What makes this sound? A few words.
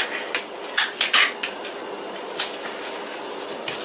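adhesive tape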